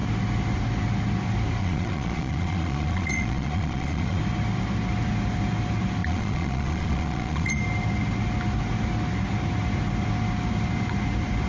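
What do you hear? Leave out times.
Steady cabin drone inside a Boeing 777-300ER taxiing.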